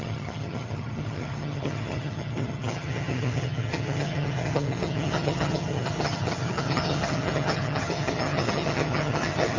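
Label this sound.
freight train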